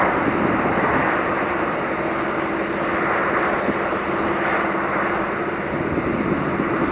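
Diesel-electric locomotive engine working under power as it approaches with a passenger train, a steady drone with a constant low hum.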